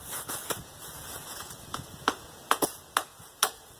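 Claw hammer nailing bark slabs onto a log roof frame: a series of sharp, irregular knocks, sparse at first and coming closer together after about two seconds.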